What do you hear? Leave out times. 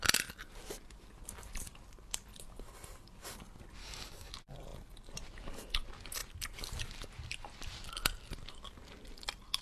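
Cooked crab claws being bitten and eaten: shells crunching and cracking between the teeth, with chewing between the sharp crunches.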